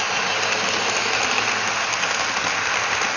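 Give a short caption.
Model works train rolling past close by on the layout's track.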